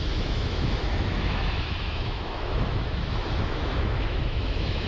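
Strong wind buffeting the microphone in a steady low rumble, with surf breaking on the shore beneath it.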